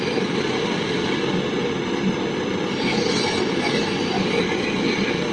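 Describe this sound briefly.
Handheld gas-cartridge torch burning steadily, its flame heating a copper refrigerant pipe joint on an air-conditioner compressor.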